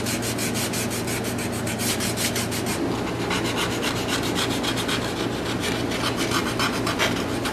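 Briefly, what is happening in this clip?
Hand sanding of a carved walnut tray with a small folded piece of sandpaper: rapid, scratchy back-and-forth rubbing strokes with short pauses now and then, over a faint low hum.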